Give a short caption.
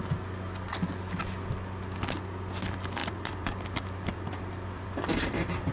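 Football trading cards being handled by hand. A series of sharp clicks and taps.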